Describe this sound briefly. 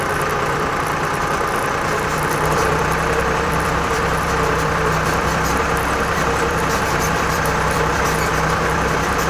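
Torpedo TD 55 tractor's air-cooled Deutz-type diesel engine running steadily under load as it pulls in four-wheel drive through deep wet snow.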